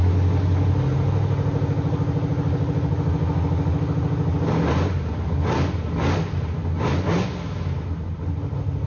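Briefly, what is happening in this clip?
Supercharged 383 cubic-inch V8 running on its first start, with no exhaust system built yet. It settles at a steady idle and is revved in short blips a few times, in three clusters.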